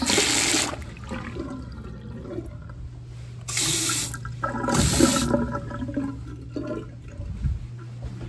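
Vintage sink faucet turned on and off in short spurts, water running into the porcelain basin three times, each for under a second, over a steady low hum.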